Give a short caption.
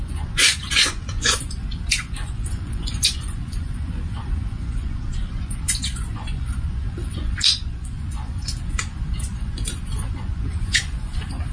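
Close-miked eating of chicken by hand: chewing and mouth smacks, with sharp wet clicks at irregular intervals.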